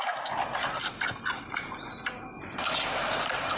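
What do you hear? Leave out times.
Giant panda biting and chewing bamboo stalks: quick, irregular crunches and cracks.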